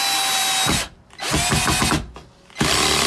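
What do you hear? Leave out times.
Cordless drill driving a screw through a metal closet pole socket into wood with no pilot hole.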